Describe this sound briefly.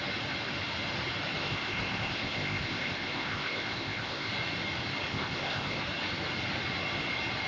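Steady rushing hiss of a water jet spouting from a lake's surface, its spray falling back and splashing on the water, with a thin steady high whine running through it.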